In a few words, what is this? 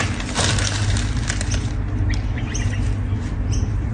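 bird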